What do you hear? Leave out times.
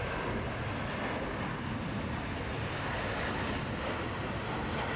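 Jet engine noise from a Boeing C-135FR tanker's four turbofans.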